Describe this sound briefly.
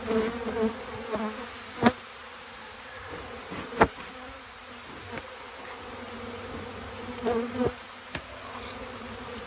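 Honeybees buzzing in a steady hum around an opened hive.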